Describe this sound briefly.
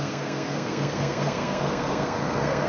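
Mazak Integrex i-200ST multi-axis CNC turning and milling center running a machining cycle, with flood coolant spraying on the work and a steady hum from the spindles.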